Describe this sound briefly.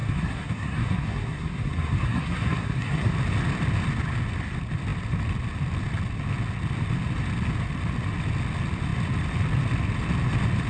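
Honda Forza 125 scooter on the move, its single-cylinder engine running steadily under heavy wind buffeting on the camera's microphone. The sound holds at an even level throughout.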